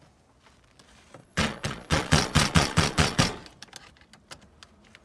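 A front door yanked hard by its lever handle, giving about eight rapid bangs over two seconds as it jolts against its lock. The door holds because the lock is in its anti-attack lockdown mode.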